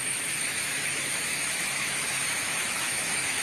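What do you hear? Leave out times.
Steady, even hiss of outdoor background noise, with a faint low hum that comes and goes.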